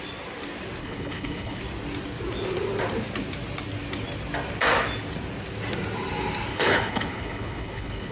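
Two sharp knocks, about four and a half and six and a half seconds in, over a low steady hum.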